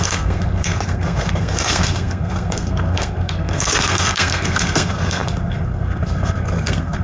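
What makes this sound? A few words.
paper wrapper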